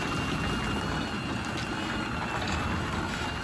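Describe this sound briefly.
Sommer evo+ 2060 garage door opener running to close a sectional door, its motor carriage travelling along the rail with a steady hum and a faint high whine. The motor is set to run at 7200 RPM in the closing direction.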